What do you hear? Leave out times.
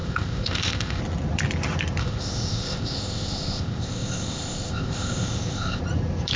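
Aerosol spray-paint can hissing in short passes with brief pauses between them, as paint is laid onto a car's lower body panel. A few sharp clicks fall in the gaps between the spraying.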